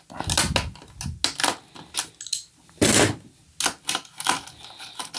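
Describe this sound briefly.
Irregular metallic clicks, taps and knocks as small pot nuts are unscrewed and the front control panel is worked loose from a guitar amplifier's metal chassis.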